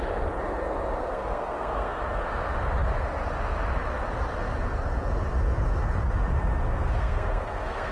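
Ilyushin Il-76's four turbofan engines running as the airlifter approaches to land: a steady, loud jet noise with a thin high whine, loudest about two-thirds of the way in.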